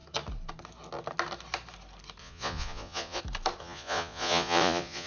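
Cardboard box packaging being pulled and torn apart by hand: a run of dry crackling and ripping clicks, busiest near the end.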